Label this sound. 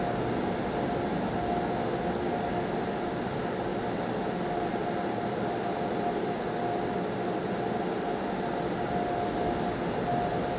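car wash dryer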